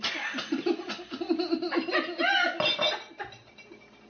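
Laughter: a quick run of short laugh pulses with a few higher squeals among them, dying down after about three seconds.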